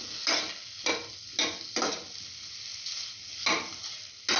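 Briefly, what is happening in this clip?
A spatula stirs tomato, cottage cheese and eggplant in a hot pan, making rapid clicks and scrapes against the pan over steady frying sizzle.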